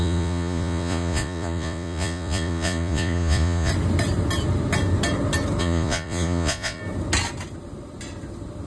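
Metal spatula clanking against a griddle as eggs are chopped and mixed, about three strikes a second, over a steady sizzle of frying; the sizzle drops away about seven and a half seconds in.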